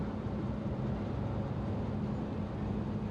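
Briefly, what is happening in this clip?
A heavy engine running steadily with a constant low hum.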